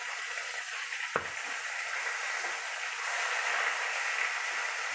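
Soy-marinated milkfish (bangus) slices frying in hot oil in a wok: a steady sizzle with spattering oil. One sharp click of metal tongs against the pan comes about one and a half seconds in.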